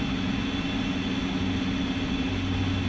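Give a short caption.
Twin Pratt & Whitney PT6A turboprop engines and propellers of a Piper Cheyenne II droning steadily in the cockpit in cruise-descent, with a thin steady high whine above.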